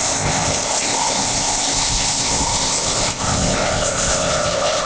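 Electric straw-and-grain crusher running while loose straw is fed in by hand and shredded: a steady motor hum and the rushing hiss of chopped straw blown out of the chute, with a whine that slowly wavers in pitch as the load changes.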